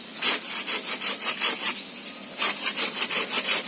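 Hand saw cutting through a waru (sea hibiscus) tree branch, with quick back-and-forth strokes at about four a second. The sawing stops for about half a second midway, then starts again.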